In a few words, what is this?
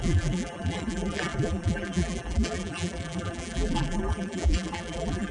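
computer mouse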